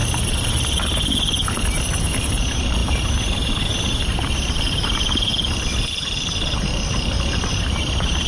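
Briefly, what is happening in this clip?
A night chorus of insects chirping, with layered high-pitched pulsed trills that repeat over and over at several pitches, and faint scattered clicks and rustles underneath.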